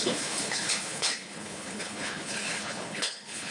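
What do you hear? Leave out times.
Metal ladle scraping and clanging against a steel wok as rice is tossed and stirred.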